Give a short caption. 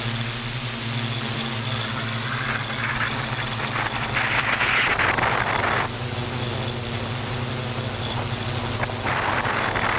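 Electric motors and 15x5.5 propellers of a multirotor drone, heard from close by on the craft: a steady buzzing hum whose pitch shifts as the motors speed up and slow down.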